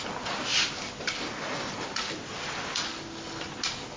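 Brass gua sha scraper rubbing in quick strokes over oiled skin, with a sharp click about once a second.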